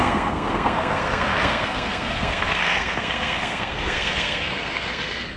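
A car driving past on a snow-covered street, its tyres hissing over the snow, fading steadily as it moves away.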